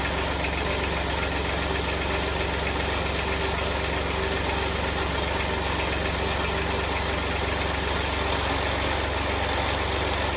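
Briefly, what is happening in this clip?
Ferris lawn mower engine started from cold.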